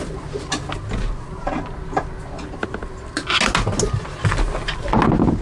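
Hands rustling and clicking through the wiring and connectors behind a sailboat's electrical switch panel as a cable is worked through. There are louder rustling clatters about three and a half seconds in and again a little after five seconds.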